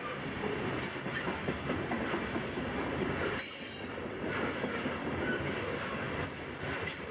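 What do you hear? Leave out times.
Loaded CSX coal hopper cars rolling past at close range. The steel wheels clatter steadily over the rail, with a thin high wheel squeal coming and going.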